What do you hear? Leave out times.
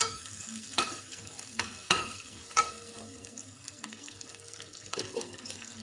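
Sliced onions and pandan leaves sizzling in a stainless steel saucepan.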